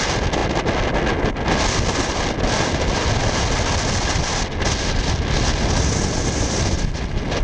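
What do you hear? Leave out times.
Strong snowstorm wind blowing steadily and loudly across the microphone.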